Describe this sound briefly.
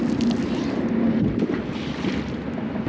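Wet magnet-fishing rope being hauled hand over hand into a kayak, with water sloshing and a few light knocks.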